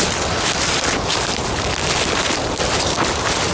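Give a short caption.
Footsteps walking through dry grass, brush and leaf litter.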